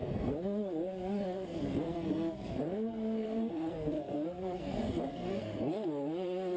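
1992 Honda CR125's single-cylinder two-stroke engine revving at race pace, heard close up from on board. Its pitch repeatedly climbs, holds and drops sharply with the throttle.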